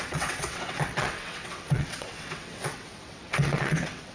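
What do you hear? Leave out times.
Stirring a baking soda and vinegar volcano mixture on a plate: soft irregular taps and scrapes.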